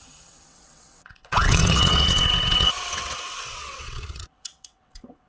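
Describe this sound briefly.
Electric hand mixer creaming butter in a bowl.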